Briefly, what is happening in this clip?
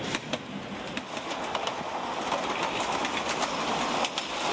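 Narrow-gauge steam locomotive pulling away: sharp exhaust beats that come quicker and quicker.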